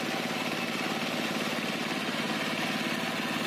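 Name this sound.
power tiller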